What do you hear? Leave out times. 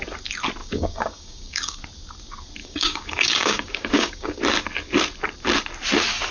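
Close-miked chewing of a crunchy chocolate snack.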